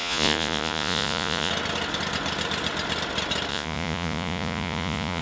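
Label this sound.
sawmill engine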